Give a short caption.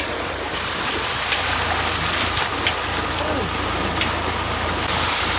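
Water from a running tubewell pouring and splashing steadily, over a low steady hum.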